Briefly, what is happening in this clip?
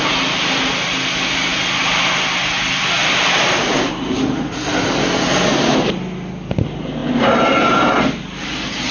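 Truck-mounted hot water extraction carpet wand spraying and vacuuming a stain out of carpet, a steady loud hiss.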